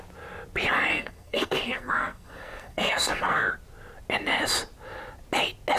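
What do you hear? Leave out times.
A man whispering close to the microphone, in short phrases.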